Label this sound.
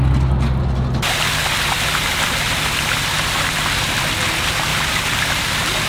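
water pouring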